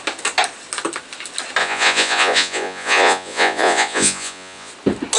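Plastic dialysis tubing, clamps and line organizer clicking and rattling in irregular clusters as they are handled and clipped onto a peritoneal dialysis cycler, with a dull knock near the end.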